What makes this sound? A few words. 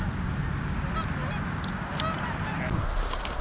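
goose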